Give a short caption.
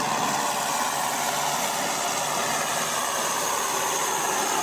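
Kubota M6240SUH tractor's four-cylinder turbo-diesel engine running steadily through an aftermarket exhaust pipe.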